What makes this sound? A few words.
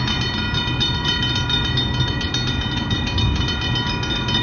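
crossing bell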